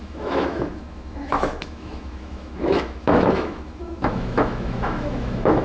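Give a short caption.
Bamboo lids being handled and set onto glass storage jars: a handful of light wooden knocks and taps.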